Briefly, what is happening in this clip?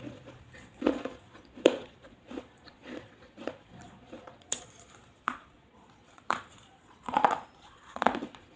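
A person biting and chewing crunchy food right at a clip-on microphone.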